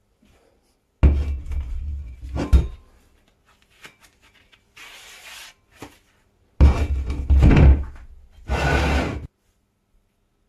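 Heavy clunks of a solid object being handled and set down, twice, each followed by a second knock and some rattle, with a short hiss after each.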